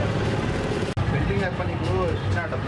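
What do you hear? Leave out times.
Busy roadside food-stall din: steady traffic noise and background voices, with scattered clicks and knocks of a serving spoon against the aluminium rice pot and foil takeaway trays.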